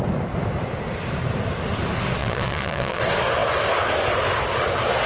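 Ilyushin Il-76TD's four turbofan jet engines at takeoff power as the freighter begins its takeoff roll: a loud, steady rush of jet noise, its higher part swelling from about halfway through.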